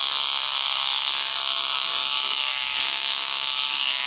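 Electric beard trimmer buzzing steadily as it cuts through beard hair on the cheek and jaw.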